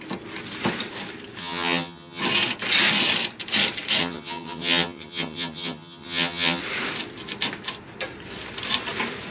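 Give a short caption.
A bricklayer's hand work at a brick wall.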